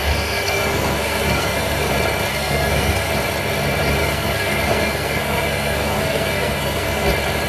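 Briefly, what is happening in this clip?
Mini milling machine running, its motor and spindle giving a steady whine while an end mill cuts a metal plate.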